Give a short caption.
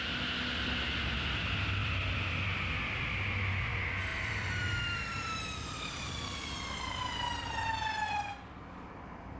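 Table saw starting with a sudden high whine and running as a block of closed-cell urethane foam is fed through it on edge, cutting guideline kerfs into the edges.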